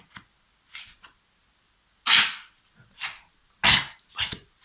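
Small terrier barking in short separate yaps: one loud sharp bark a little past two seconds in, then several quieter ones from about three seconds on.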